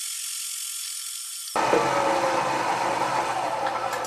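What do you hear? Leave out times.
Milling machine spindle running as a boring head cuts the relief bore in an old grinding arbor's housing.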